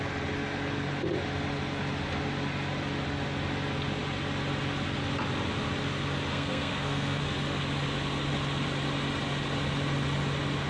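Small electric fan running steadily inside a homemade egg incubator, a continuous hum with a low drone. A short, louder sound breaks through once about a second in.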